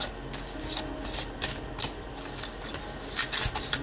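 A deck of oracle cards being shuffled by hand, overhand style: a run of short swishes and card-on-card clicks, with one sharper snap about halfway through and a quick cluster near the end.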